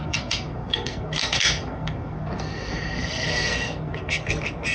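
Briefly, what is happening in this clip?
Small clicks and taps of Hi-Capa gas blowback airsoft pistol parts being handled and fitted together during reassembly.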